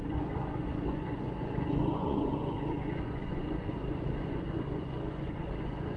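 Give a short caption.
Vehicle engine running on the move.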